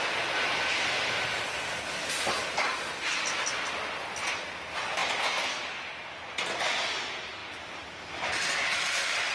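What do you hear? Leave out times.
Automatic rebar processing line running: steel bars moving along the powered roller conveyors and chain transfers, a steady loud mechanical noise with occasional sharp metallic clanks.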